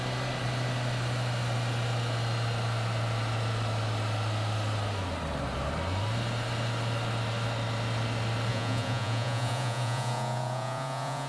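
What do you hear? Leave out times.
Caterham Seven engine running at a steady cruise under an even haze of wind and road noise.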